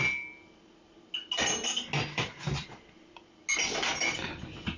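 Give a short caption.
Drinking glasses clinking against each other and the dishwasher's wire upper rack as they are loaded.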